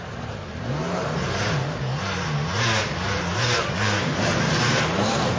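Enduro motorcycle engine revving up and down again and again, about twice a second, with a hiss on each peak of throttle.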